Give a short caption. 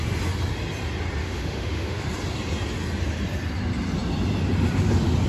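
Freight cars of a Florida East Coast Railway train rolling past close by: a steady, loud rumble and rattle of steel wheels on the rails as refrigerated boxcars, a tank car and double-stacked container well cars go by.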